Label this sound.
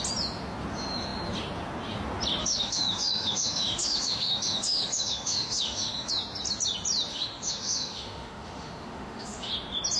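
bird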